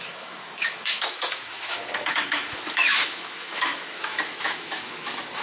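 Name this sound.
handling noise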